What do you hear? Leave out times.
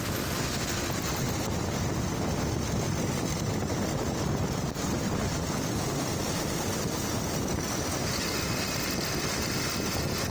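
Motorcycle engines running steadily, with wind buffeting the microphone.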